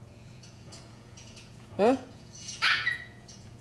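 A Chihuahua gives one short, sharp, high-pitched bark about three seconds in.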